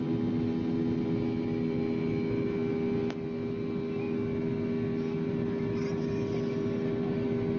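Steady drone of an airliner's turbofan engines heard inside the cabin during the climb after takeoff, with several steady humming tones. A single sharp click about three seconds in, after which the drone is a little quieter.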